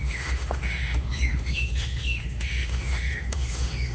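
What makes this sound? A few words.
bird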